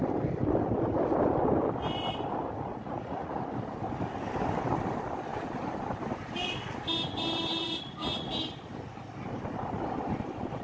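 Riding on a motor scooter: steady wind and road noise, with a two-wheeler's horn giving one short beep about two seconds in and a run of several beeps between about seven and nine seconds in.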